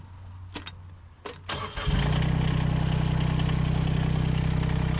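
A few clicks, then the Derette V1000's engine turns over and catches about two seconds in, settling into a steady run. It is the first start after the hydraulic coupler between engine and pumps was replaced.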